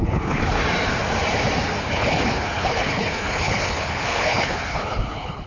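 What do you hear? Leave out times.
Electric multiple-unit passenger train passing at speed close by.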